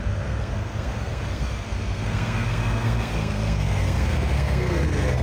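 Heavy truck's diesel engine running, a low rumble that grows louder from about halfway through as it comes closer.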